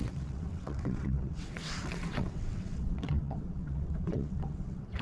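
Low steady hum, with a handful of sharp clicks and knocks as a spinning reel and rod are handled close to the microphone.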